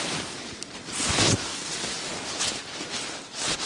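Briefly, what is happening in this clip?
Fabric of a Lanshan 2 Pro trekking-pole tent rustling and flapping as it is handled and raised during pitching.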